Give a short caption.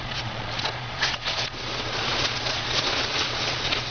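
Paper and plastic wrappers crinkling and crackling as they are crushed in a Lego-brick compactor, with irregular clicks and snaps of the plastic bricks and mechanism.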